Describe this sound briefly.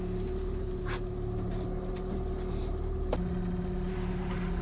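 Boat motor running steadily, a constant hum with one held tone.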